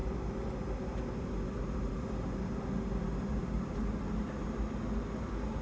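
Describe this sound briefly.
Cabin noise of a Boeing 757-200 taxiing: the engines running with a steady hum and several held tones over a low rumble, with a few short low thumps along the way.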